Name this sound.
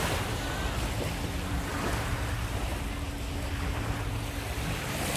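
ocean waves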